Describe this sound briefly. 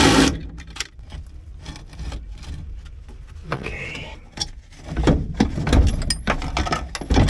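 DeWalt 20V cordless impact wrench hammering at a bolt through a long extension, which softens its hits.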